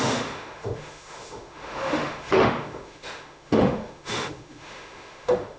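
A large wooden board being laid on a wooden workbench and slid into position, with brief scraping and a few dull knocks, the two loudest near the middle.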